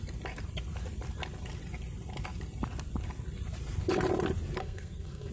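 Hands digging in wet mud, with soft squelching and small scattered clicks as freshwater snail shells are pulled out and handled. A louder wet squelch or splash comes about four seconds in.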